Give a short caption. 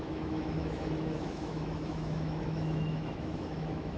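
MRT metro train at the station platform: a steady rumble with a low hum.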